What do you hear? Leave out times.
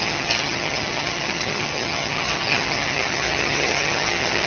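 Steady rushing noise of background machinery.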